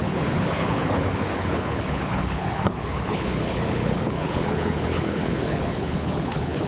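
Steady rumble of a vehicle on the move, with wind buffeting the microphone; a single sharp knock about two and a half seconds in.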